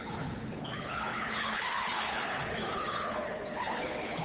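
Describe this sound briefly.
Volleyball rally in a reverberant gym: sharp hits on the ball, sneakers squeaking on the hardwood, and players calling and shouting.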